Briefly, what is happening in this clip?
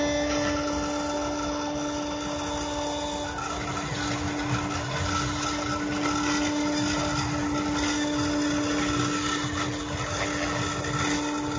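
Rotary-tool spindle of a homemade CNC engraver running steadily with a constant whine, its bit engraving lettering into a clear plastic sheet. Fainter tones from the stepper motors driving the bed and head come and go underneath.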